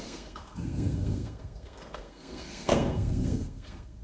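A door being opened by its lever handle, with two short stretches of handle and latch noise, about a second in and again near three seconds.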